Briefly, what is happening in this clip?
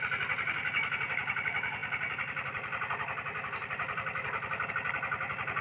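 Small engine of a water pump running steadily with a fast, even beat, under a steady rushing hiss of water, as the pond is pumped out.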